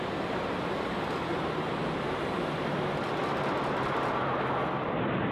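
Boeing 787-9 airliner's General Electric GEnx-1B turbofan engines running as it lands and rolls out on the runway: a loud, steady rushing noise with a low hum that slowly falls in pitch, growing a little louder near the end.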